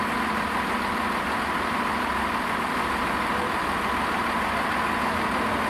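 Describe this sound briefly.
Class 66 diesel-electric locomotive's engine running steadily as it hauls a heavy freight train slowly past, the wagons rolling behind it and growing slightly louder as it nears.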